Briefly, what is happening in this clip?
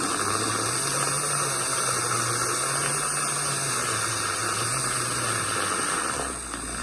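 Battery-powered IKEA handheld milk frother whisking milk into foam: a steady motor hum with a frothy hiss, its pitch rising and falling slightly as the whisk moves through the milk.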